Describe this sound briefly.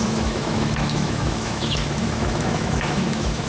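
Hardwood logs burning in an open braai fire, crackling with scattered sharp pops.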